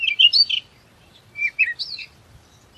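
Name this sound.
songbird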